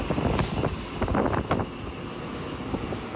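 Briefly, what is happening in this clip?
Heavy wind buffeting the microphone in gusty crackles, over the low running sound of an XPT diesel passenger train moving past.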